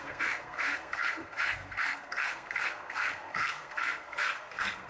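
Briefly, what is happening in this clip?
A head of cabbage being shaved into shreds with a hand-held shredder.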